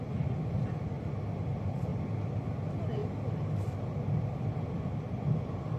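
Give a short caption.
Metro train running at speed through a tunnel, heard from inside the car: a steady rumble of wheels on rail.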